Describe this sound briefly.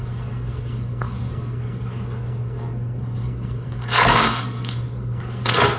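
Blood pressure cuff being wrapped and fastened around an upper arm.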